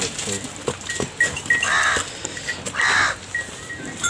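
Short pitched animal calls, two of them about a second apart in the second half, with faint thin bird chirps in between and a lower call at the start.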